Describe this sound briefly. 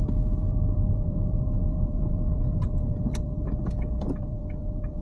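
Dacia Duster on the move, heard from inside the cabin.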